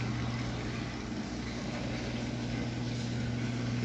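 Steady low hum of an aquarium's water pumps and filtration, with an even rush of moving water over it.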